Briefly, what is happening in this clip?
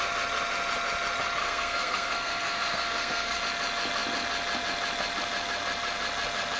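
Steady, even whir of a G-scale LGB model's small electric motor and gears.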